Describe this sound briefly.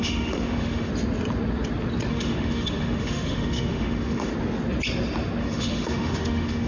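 Scattered sharp knocks at irregular intervals, about a dozen in all, with a few short high squeaks in between, over a steady background noise with a faint hum.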